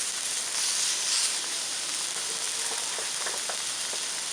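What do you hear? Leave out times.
Meat and sliced vegetables sizzling on a hot Himalayan salt block heated over embers. It is a steady, high frying hiss that grows louder in a few stretches.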